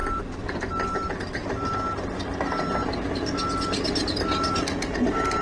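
Heavy-equipment backup alarm beeping about once a second over the steady low rumble of a diesel engine, heard from inside an excavator cab. There are a few sharp metallic clanks near the end.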